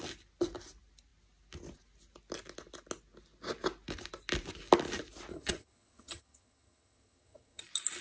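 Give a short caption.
Lace bobbins clicking and knocking against each other as pairs are crossed and twisted, with light handling rustle.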